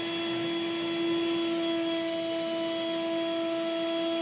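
2003 Electrolux lightweight bagless upright vacuum cleaner's motor running at full speed: a steady whine over the rush of air. The owner judges it doesn't sound healthy, its single fan loaded up with dust, dirt and hair.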